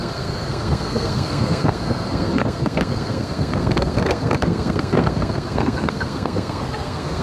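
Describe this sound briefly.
Shipboard vertical wind tunnel for indoor skydiving: a steady loud rush of air from its fans, with a high whine held throughout and wind buffeting the microphone. Scattered sharp clicks through it.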